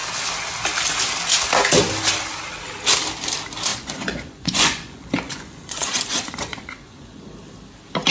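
Aluminium foil crinkling as it is tucked over a wok, and a wooden lid set down and pressed onto it, with scattered knocks and a louder knock near the end.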